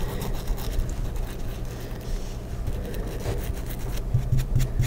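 Small brush scrubbing flux residue off a circuit board's pins and underside: faint, quick scratchy strokes that grow busier in the second half.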